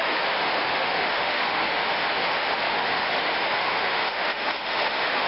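Hard rain falling steadily, an even dense hiss with no let-up.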